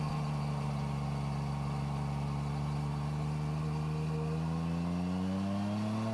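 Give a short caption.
Yamaha MT-09 Tracer's three-cylinder engine through an Akrapovič titanium exhaust, ridden on the road.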